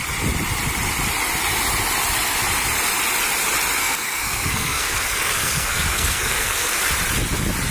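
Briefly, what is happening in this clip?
Hundreds of hybrid magur catfish thrashing and splashing at a pond's surface in a feeding frenzy.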